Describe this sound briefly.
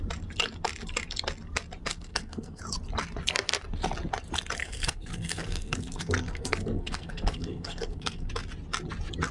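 Close-miked chewing and crunching of a chocolate-coated treat on a stick, coated in crunchy sprinkles and granules, as a steady stream of small crackles and wet mouth sounds.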